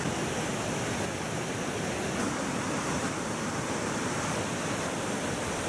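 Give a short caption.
The swollen Chenab river in spate: muddy floodwater rushing and churning in a steady, dense noise.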